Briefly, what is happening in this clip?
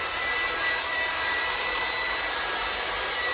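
Corded electric polisher running steadily with a compound-loaded pad on a plastic headlight lens.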